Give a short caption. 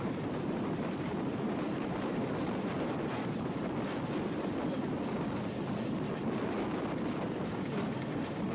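TAZARA passenger train running steadily, heard from inside a carriage with the window open: the wheels running on the rails, with a few faint clicks here and there.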